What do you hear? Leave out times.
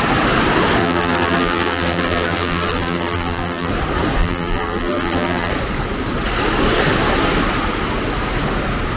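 Sea waves breaking and washing up on a sandy beach, swelling and easing, with wind rumbling on the microphone.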